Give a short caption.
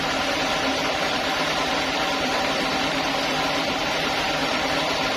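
Band sawmill running steadily: a continuous machine hum with a few steady tones and an even level throughout.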